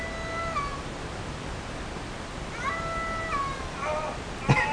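Wet tabby cat, held in a towel, giving two long drawn-out meows, each held at one pitch and dropping at the end, then shorter cries about four seconds in. A sharp knock comes just before the end.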